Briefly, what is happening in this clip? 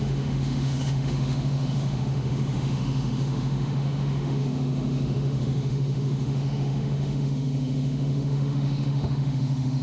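Engine of a stand-on zero-turn lawn mower running steadily while mowing, a constant low drone.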